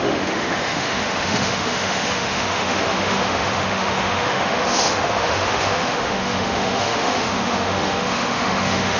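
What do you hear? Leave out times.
A fishing ferry boat's engine runs steadily as it holds the boat's bow against the shore rocks, with waves washing and wind.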